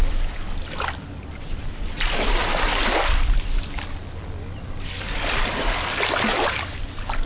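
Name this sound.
waves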